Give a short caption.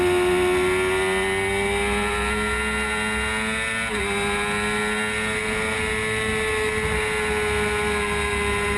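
Suzuki GSX-R600 inline-four engine running at high revs under racing load, heard on board the bike with wind rushing over the microphone. Its pitch climbs slowly.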